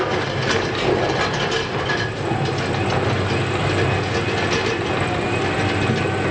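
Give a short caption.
Liebherr R976 crawler excavator's diesel engine running under load with its hydraulics.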